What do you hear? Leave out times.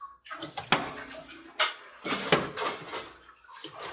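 Plastic puzzle cubes being handled and stacked on one another.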